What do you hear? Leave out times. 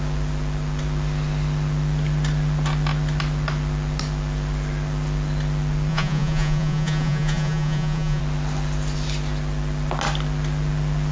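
A craft knife cutting thin card along a steel rule on a cutting mat, giving a scatter of small sharp clicks and scrapes over a steady low hum.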